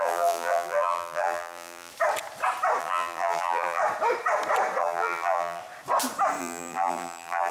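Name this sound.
dog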